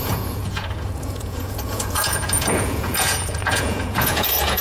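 Light metallic clicks and taps of bolts, split washers and flat washers being hand-threaded into a steel frame bracket, starting about two seconds in and growing more frequent near the end.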